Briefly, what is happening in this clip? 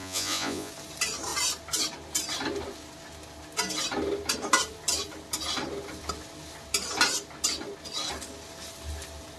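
Metal utensil stirring and scraping in a cooking pan: a low steady hum with a few light clicks.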